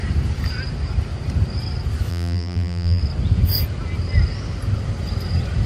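An insect chirping in a steady rhythm, a short high call about every three quarters of a second, over a continuous low rumble.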